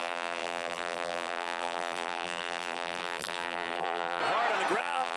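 Ballpark crowd murmuring, then a single sharp crack of the bat about three and a half seconds in as a 103 mph fastball is hit. The crowd then grows louder, with shouts.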